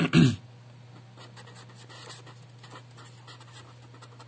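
Marker pen writing on paper: faint, irregular short scratching strokes, over a steady low hum.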